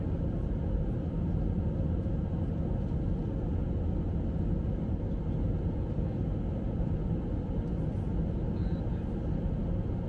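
Steady cabin noise of a jet airliner in flight, heard from inside the cabin. A constant low rumble of engine and airflow noise carries a faint steady hum.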